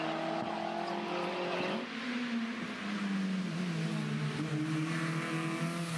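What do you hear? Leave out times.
Rally car engines driven flat out on a hillclimb stage.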